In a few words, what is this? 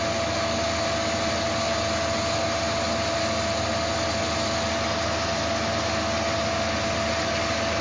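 coffee cleaning machine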